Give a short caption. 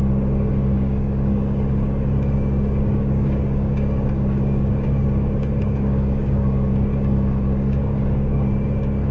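Diesel engine of a snow-clearing vehicle running steadily at high revs.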